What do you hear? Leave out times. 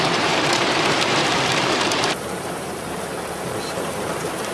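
Heavy rain falling on sandy desert ground, a dense steady hiss.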